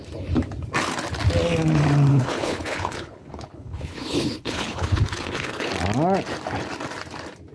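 Plastic food packaging rustling and crinkling as it is handled, loudest for a couple of seconds about a second in. A man's short wordless vocal sounds come between, including one rising sound near the end.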